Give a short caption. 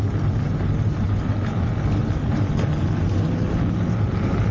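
E-bike riding along a road while towing a dog trailer.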